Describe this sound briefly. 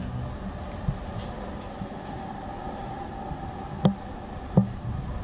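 Folded Midwest iCrate metal wire dog crate clinking and knocking as it is handled.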